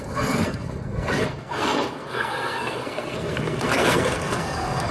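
Traxxas X-Maxx electric RC monster truck driving in short throttle bursts. Its brushless motor and drivetrain give a rasping whine that rises and falls, and its tyres scrabble over dirt and concrete, with a louder burst about four seconds in.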